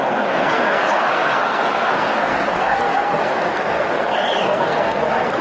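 A large audience laughing and applauding in one steady wash of sound, with a few single voices rising out of it.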